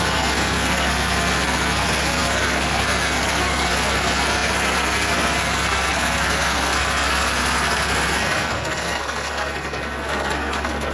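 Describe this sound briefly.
Terex Evoquip Harrier 220 compact scalping screen running: its Kohler engine hums steadily with evenly spaced low tones under an even wash of higher mechanical noise.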